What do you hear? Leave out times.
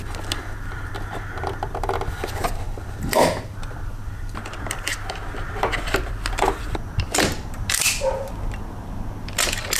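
Irregular sharp clicks and snaps of hand work on a car's plastic fuse box and wiring loom, with the clicks of a wire cutting and crimping tool.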